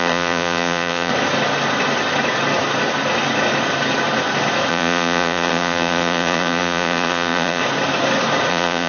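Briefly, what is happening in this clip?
LS-series V8 running through a freshly built aluminized-steel dual exhaust with an X-pipe.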